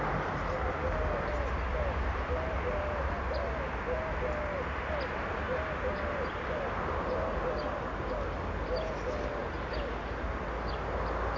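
A bird calling in a long run of short, even hoots at one pitch, about two a second, stopping near the end. Behind it are a low steady rumble of wind and a few faint high chirps.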